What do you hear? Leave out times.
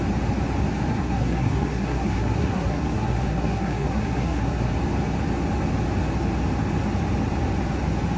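MAN TGX 510 truck on the move: a constant drone of engine and road noise that holds steady without any change in pitch or level.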